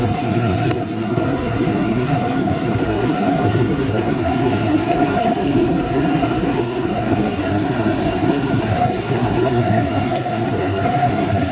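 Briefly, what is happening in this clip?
ICE 3 high-speed electric train moving slowly along the platform, a steady whine over its rolling noise.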